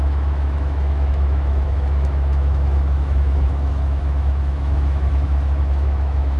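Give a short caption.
Car engine running steadily: a continuous low hum with no gear changes or revving.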